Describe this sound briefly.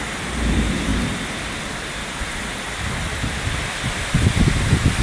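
Heavy cloudburst downpour giving a steady hiss of rain.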